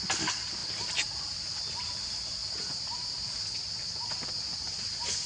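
Steady high-pitched drone of an insect chorus, with a faint short chirp repeating about once a second and a few soft clicks in the first second or so.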